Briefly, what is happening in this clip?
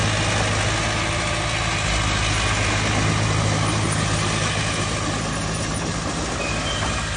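Heavy diesel engines of a bulldozer and dump trucks running steadily at an even pitch, with a few small knocks.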